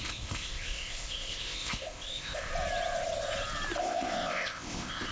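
Jungle birds calling: scattered short chirps and whistles, with two longer held calls about three and four seconds in.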